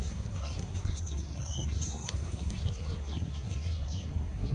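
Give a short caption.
Steady low rumble of wind and sea at a rocky shore, with small birds chirping in short high calls scattered over it.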